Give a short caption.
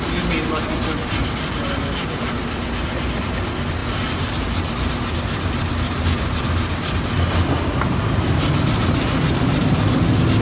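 Fret ends along the edge of an electric guitar's neck being hand-sanded with 400-grit sandpaper to round them over.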